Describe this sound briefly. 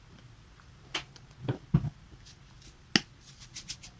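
Scattered light clicks and taps of a small spice jar and its cap being handled over a plastic mini food chopper.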